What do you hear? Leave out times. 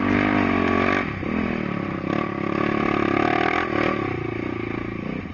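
Yamaha sport quad's engine under way on sand, its revs rising and falling with the throttle.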